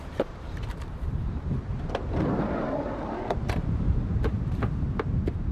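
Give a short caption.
Strong wind buffeting the microphone in a steady low rumble, with a series of sharp, irregular knocks as split firewood bundles are set down and stacked.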